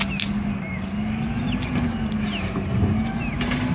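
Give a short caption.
A garbage truck's engine running down the street, a steady low hum that wavers slightly in pitch. Short bird chirps and a few light clicks sound over it.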